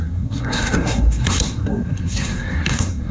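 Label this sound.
trading cards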